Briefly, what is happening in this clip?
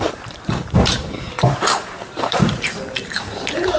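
Someone eating: irregular chewing and biting with small crunches.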